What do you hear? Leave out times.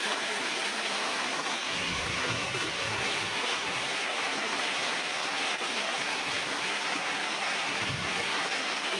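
Shallow rocky river rushing steadily close by, with splashing from a person swimming in it and a few low thumps.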